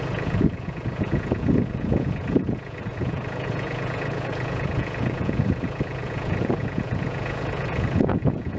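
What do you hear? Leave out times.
An engine running steadily at idle.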